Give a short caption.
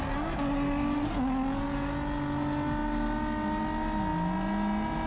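Drift car engine revving hard, its pitch climbing and dropping again and again as the driver works the throttle, with tyres squealing through the slides.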